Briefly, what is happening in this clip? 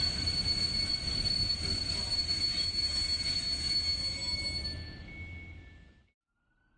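PKP Intercity passenger coaches rolling slowly into the station, the wheels and brakes giving a steady high-pitched squeal over the rumble of the running gear.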